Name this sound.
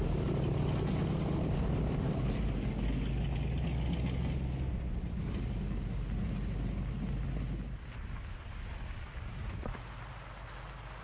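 airboat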